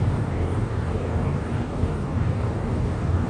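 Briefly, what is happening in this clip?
Steady low machine hum.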